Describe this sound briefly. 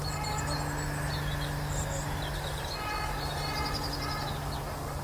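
Outdoor ambience: small birds chirping over a steady low hum.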